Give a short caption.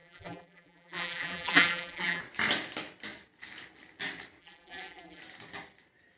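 Rustling and crinkling of a small clear plastic packet being handled, with irregular clicks and taps.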